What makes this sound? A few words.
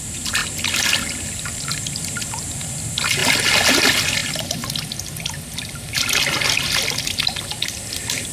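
water splashing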